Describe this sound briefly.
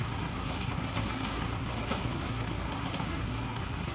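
PRO-14HP wood chipper's 14-horsepower petrol engine running steadily at working speed, with a few short crackles as branches are fed in and chipped.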